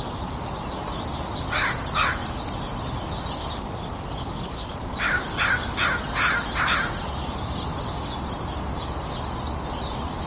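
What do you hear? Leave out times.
A flock of crows cawing.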